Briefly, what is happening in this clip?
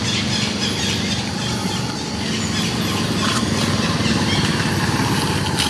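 Outdoor forest ambience: a steady low hum under a continuous hiss, with faint, scattered high chirps.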